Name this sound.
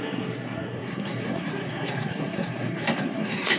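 fork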